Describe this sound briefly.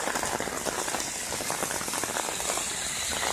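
Heavy rain pouring onto a flooded city street: a steady, dense hiss, with cars swishing through the standing water.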